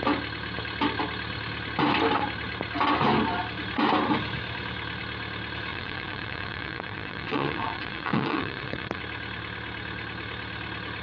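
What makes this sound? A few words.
tractor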